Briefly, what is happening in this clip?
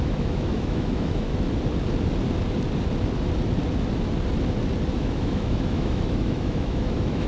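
Suzuki Bandit motorcycle at a steady cruise, heard as a loud, even rush of wind over the bike-mounted camera's microphone with the engine's steady note underneath.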